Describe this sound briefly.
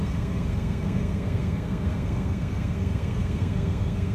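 A steady low rumble with a faint hum, unchanging throughout, with no distinct events.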